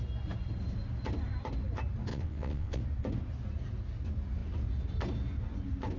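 Cleaver chopping grilled meat on a cutting board: about a dozen sharp knocks in uneven runs, a pause of a second or so in the middle, over a steady low rumble.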